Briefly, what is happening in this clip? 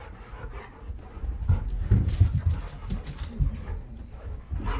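Several dogs panting and scampering about on a carpeted floor, with many thuds of paws and a few sharp knocks.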